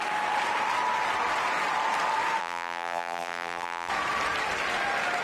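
Large audience applauding steadily, with a few voices calling out over the clapping.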